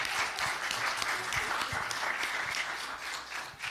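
Congregation applauding, many hands clapping at once; the applause dies away just before the end.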